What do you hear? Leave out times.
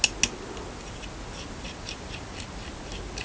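Light clicks and ticks of a precision screwdriver and a pointed tool on the screws, bracket and ribbon-cable connector of an opened DJI Mavic Air remote controller.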